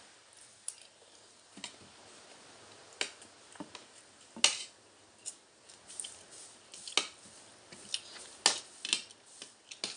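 Spoons and forks clinking and scraping on plates during a meal, in irregular sharp clicks, the loudest about halfway through and again shortly before the end.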